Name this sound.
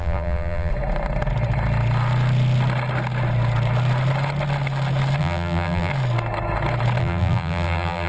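ATV engine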